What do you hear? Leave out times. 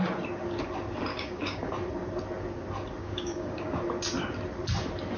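A person eating by hand and chewing adobo octopus, with wet mouth sounds and a few sharp clicks, over a faint steady hum.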